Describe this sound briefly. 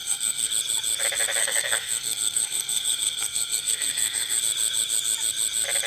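Bullfrogs calling in a rice field.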